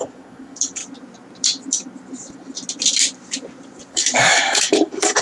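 A folding knife and a cardboard mailer being handled: scattered light clicks and scrapes, then a short run of scraping and rustling of the cardboard about three and a half seconds in.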